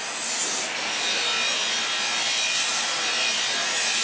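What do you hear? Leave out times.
Long knife sawing and scraping through a raw bluefin tuna loin, a rasping noise in long stretches broken by short pauses.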